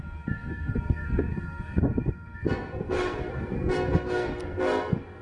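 Union Pacific EMD SD70ACe locomotive horn sounding a run of short blasts from about two and a half seconds in, over the steady ringing of the grade-crossing bell.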